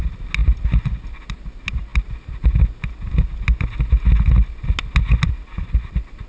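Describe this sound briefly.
Mountain bike riding over a dirt singletrack, picked up by a camera mounted on the bike: an uneven low rumble of trail bumps and wind on the microphone, with frequent sharp clicks and rattles from the bike.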